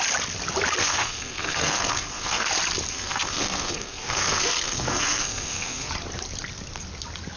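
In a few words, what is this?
footsteps in water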